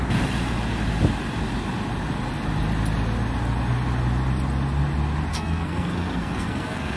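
A vehicle engine running at a steady low pitch through the middle few seconds, over general road and street noise, with a single knock about a second in.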